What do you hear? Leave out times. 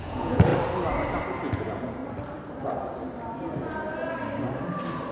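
A steady low hum.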